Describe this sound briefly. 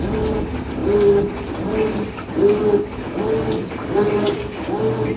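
Brastemp BWK14 top-load washing machine agitating a load of towels in water.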